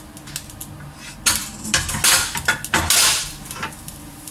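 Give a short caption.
A wooden spatula knocking and scraping against a nonstick wok several times as garlic and oil are scraped out.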